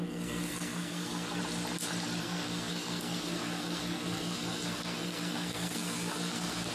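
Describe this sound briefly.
Murukku (rice-flour dough coils) sizzling in hot oil as they deep-fry.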